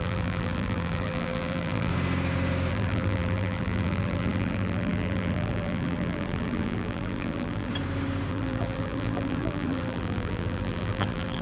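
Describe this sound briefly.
Cat 385C large hydraulic excavator at work: its diesel engine runs steadily, the note dipping and recovering a few times, under a whine that wavers in pitch.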